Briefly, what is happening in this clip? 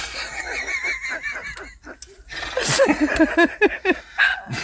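People laughing: several bursts of giggling and chuckling.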